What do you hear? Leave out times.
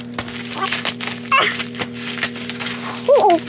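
Packaging being unwrapped: paper and plastic crinkling and tearing in many short clicks and rustles, with a few brief squeaky glides in pitch. A steady low electrical hum runs underneath.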